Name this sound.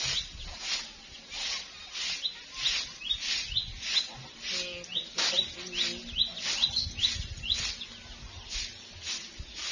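broom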